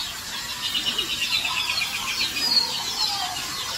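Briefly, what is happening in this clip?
High-pitched chirping calls, many quick chirps coming in rapid runs.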